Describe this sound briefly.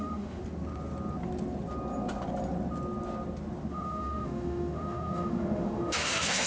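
A regularly repeating high beep over quiet engine-less background.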